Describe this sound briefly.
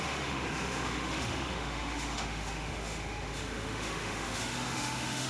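Heavy truck diesel engines running as loaded trucks drive off a ferry.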